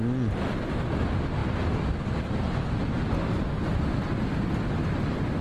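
Wind buffeting the microphone over the steady wash of ocean surf on a beach.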